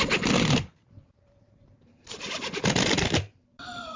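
Cordless power driver driving screws into pine boards: two short rattling bursts of the screw going in, with a clean break between them. Near the end a brief whining tone that bends in pitch.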